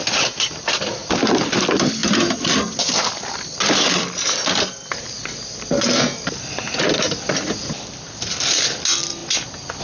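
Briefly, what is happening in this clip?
Irregular sharp clicks, clinks and knocks of small hard objects, coming thick and fast, over a faint steady high-pitched hiss.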